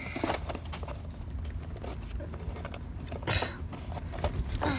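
Small plastic digging tool scraping and chipping at a crumbly compacted sand dig block, with a few louder scratches.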